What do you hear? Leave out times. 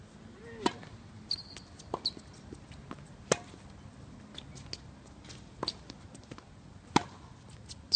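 Tennis rally.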